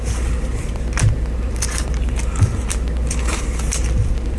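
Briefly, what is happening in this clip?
Trading cards, plastic card holders and foil card packs being handled: a few light clicks and crinkles over a low steady hum.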